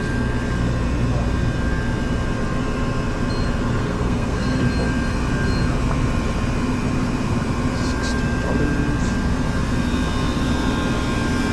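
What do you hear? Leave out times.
Steady hum of a convenience store's refrigerated display cases, drink coolers and ventilation running.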